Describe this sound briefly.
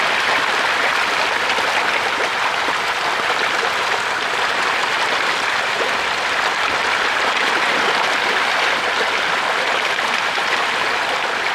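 A dense shoal of catfish thrashing at the surface of shallow pond water as they feed: steady, continuous splashing.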